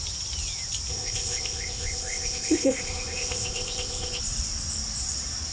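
Steady chorus of crickets or similar insects, faint, with a thin run of quick chirps climbing in pitch in the middle. A brief two-part low voice sound comes about two and a half seconds in.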